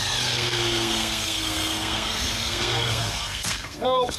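Radio-controlled Spitfire model's motor and propeller whooshing past on a low flyby, the pitch sweeping as it passes. Near the end come a sharp click and then a brief voiced grunt.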